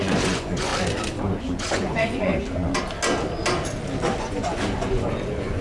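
Indistinct chatter of several voices in a room, with a few sharp clicks near the middle.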